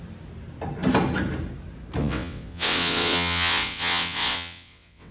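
Cordless power tool spinning a socket to run down the ball-joint nut on a new drop spindle. It runs for about a second starting about two and a half seconds in, then again briefly, after quieter metal handling sounds.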